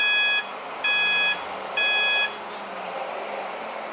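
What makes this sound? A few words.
level crossing alarm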